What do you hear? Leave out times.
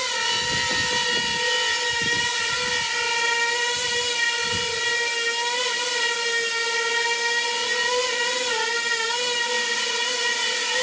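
Coaxial multicopter's contra-rotating propellers and motors whining steadily at a high pitch while it hovers through an ArduPilot AutoTune session.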